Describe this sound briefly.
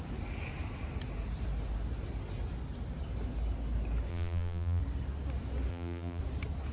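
Outdoor ambience: a steady low rumble with faint, scattered high-pitched bird chirps and a few sharp clicks.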